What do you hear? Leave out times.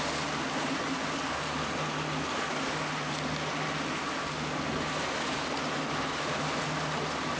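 Outboard motor of a fishing boat running steadily at speed, a constant low drone, with water rushing and splashing past the hull.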